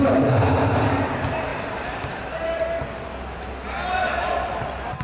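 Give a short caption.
Spectators in a sports hall during a volleyball match, shouting and cheering together.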